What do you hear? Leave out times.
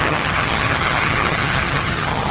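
Strong wind blowing across the microphone: irregular low buffeting over a steady rushing hiss.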